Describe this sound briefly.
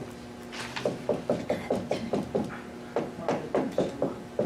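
Dry-erase marker writing on a whiteboard: a quick, irregular run of small taps and knocks on the board as letters are formed, with a few brief scratchy marker strokes.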